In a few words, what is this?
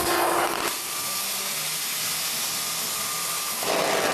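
plasma cutter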